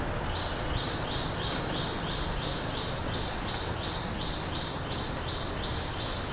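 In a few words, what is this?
bird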